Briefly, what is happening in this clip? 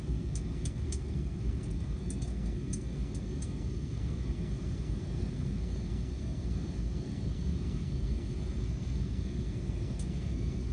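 Steady low rumble inside the cabin of an Airbus A320-232 on descent: its IAE V2500 engines and the airflow over the fuselage, with faint scattered ticks in the first two-thirds.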